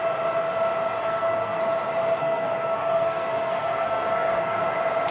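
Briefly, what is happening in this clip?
Approaching electric locomotive giving a steady electrical whine that slowly grows louder as it nears the platform.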